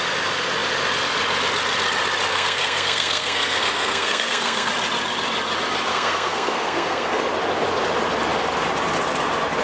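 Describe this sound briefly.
Class 52 'Western' diesel-hydraulic locomotive, with its twin Maybach engines, working under power as it pulls out with a train, putting up exhaust smoke.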